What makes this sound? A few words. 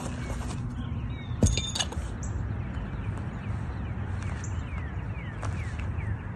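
throwing weight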